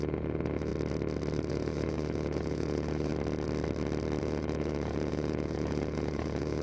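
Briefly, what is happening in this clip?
Cabin noise of a Cessna 182RG in flight: its six-cylinder Lycoming engine and propeller making a steady, loud drone, heard from inside the cabin.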